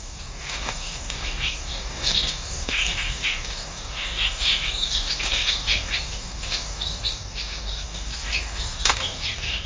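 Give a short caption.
Woodland ambience: many small birds chirping and calling, over a steady high drone of insects.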